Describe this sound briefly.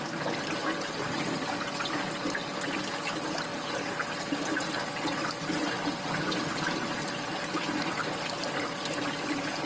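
Water trickling and splashing steadily as it drains down through the coarse filter media into an aquarium sump.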